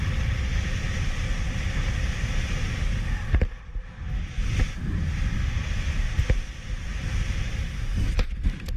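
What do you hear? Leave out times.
Skis sliding and scraping over groomed snow, with wind buffeting the action camera's microphone as a heavy rumble.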